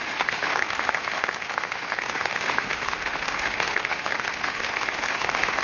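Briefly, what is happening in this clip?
A large outdoor crowd applauding steadily.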